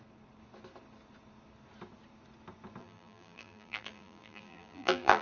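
Paper and card stock being handled on a cutting mat: faint rubbing and small ticks as the vellum is pressed down, then a few sharper clicks, and near the end a couple of louder knocks and rustles as the card is moved.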